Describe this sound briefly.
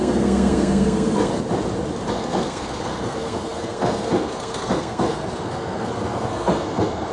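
Hankyu 6000 series eight-car electric train passing slowly through a curved station.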